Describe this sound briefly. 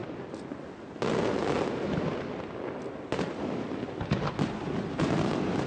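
Fireworks display firing a dense, continuous barrage of rapid bangs.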